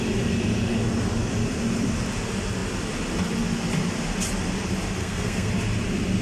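Passenger train carriage rolling along the track, heard from inside: a steady low rumble.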